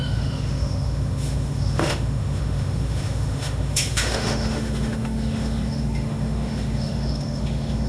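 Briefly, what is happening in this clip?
Kittens mewing again and again in short, high-pitched cries, with a few sharp clicks between them over a steady low hum.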